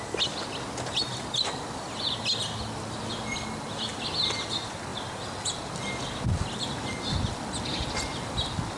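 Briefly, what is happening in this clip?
Small birds chirping in short, scattered calls.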